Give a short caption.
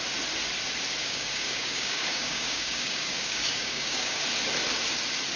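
A steady hiss of background noise, with light rustling and crinkling of newspaper as lobsters are wrapped.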